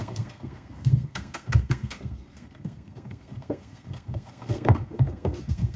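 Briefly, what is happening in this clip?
Whippet puppies play-fighting with an adult dog on a hard floor: scuffling.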